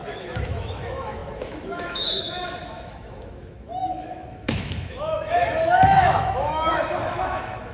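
A short, high referee's whistle about two seconds in, then a sharp smack of a hand serving a volleyball just past halfway. Players shout and call out across the echoing gym as the rally starts.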